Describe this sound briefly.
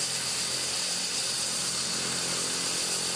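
Kazan Ansat helicopter's twin PW207K turboshaft engines running on the ground with the main rotor turning: a steady high turbine whine over the rotor and engine noise.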